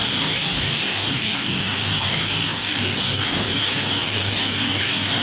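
Fountain water pouring from a statue's jar and splashing steadily into the basin below.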